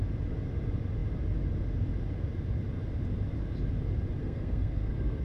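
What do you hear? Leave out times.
Cabin noise inside a Boeing 737-800 on approach: a steady rush of airflow and engine noise from the CFM56-7B turbofans.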